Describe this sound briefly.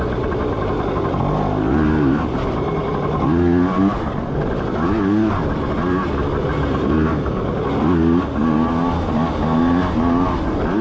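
Small dirt bike engine revving as it is ridden, its pitch rising in short repeated sweeps as the throttle is opened and eased off.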